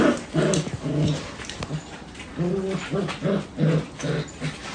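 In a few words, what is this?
puppy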